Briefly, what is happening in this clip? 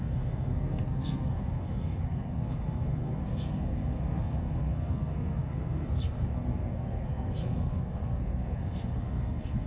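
An insect trilling: one steady, unbroken high-pitched tone.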